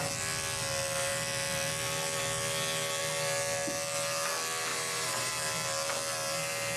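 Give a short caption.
Corded electric dog clippers running with a steady buzz as they shave matted coat off a Maltipoo's body close to the skin.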